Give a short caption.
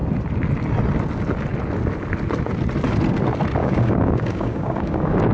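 Wind buffeting the microphone and tyres rolling over a rough dirt trail as an electric mountain bike descends, with the bike rattling and knocking over roots and stones.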